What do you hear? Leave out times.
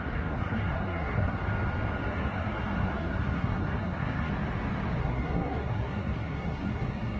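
Airbus A320's CFM56 turbofan engines at takeoff thrust as the jet lifts off and climbs away: a deep rumble with steady high whining tones on top, fading gradually.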